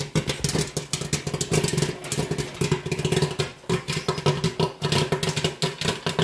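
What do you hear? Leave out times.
Great Northern GNP-800 popcorn machine's kettle in full popping: a dense, rapid crackle of kernels bursting and popcorn spilling out, over a steady hum from the machine.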